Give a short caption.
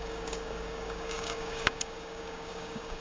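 A few light clicks of a computer mouse button.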